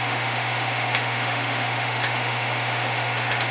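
A few small metallic clicks of pliers working the bent tabs of an aluminium radio IF transformer can, more of them near the end, over a steady low hum.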